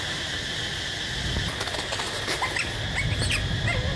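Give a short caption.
Steady high buzz of insects, with dry leaves rustling and crackling as macaques move over the leaf litter.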